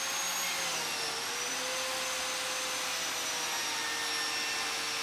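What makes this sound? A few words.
biscuit joiner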